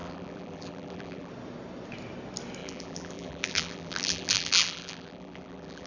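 Crunching bites into a crispy deep-fried chicken wing: a short click at the start, then a quick irregular cluster of loud crackly crunches from about halfway through.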